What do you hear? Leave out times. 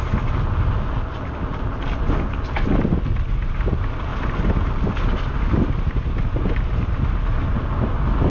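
Wind buffeting a helmet-mounted GoPro's microphone on a moving bicycle.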